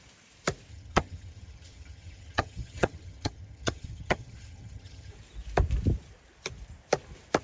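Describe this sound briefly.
Hatchet chopping dry straw on a wooden stump, cutting it into short lengths.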